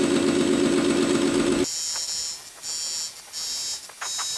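A CNC lathe spinning at about 500 RPM, its turning tool taking an interrupted cut across the end of a castle nut. For about the first two seconds there is a steady, fast-pulsing hum. It then drops off abruptly, and a high-pitched whine comes and goes in short stretches, with scattered ticks.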